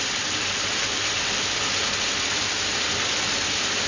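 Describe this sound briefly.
Chicken madras curry frying in the pan with a steady sizzle.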